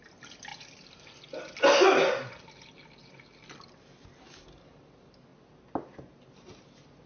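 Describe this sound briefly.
Water poured from a plastic water bottle into a plastic measuring cup.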